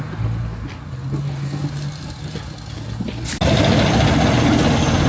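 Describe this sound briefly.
Street traffic noise: a low steady hum.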